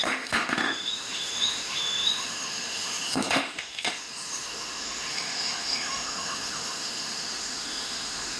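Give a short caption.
Steady high insect chirring.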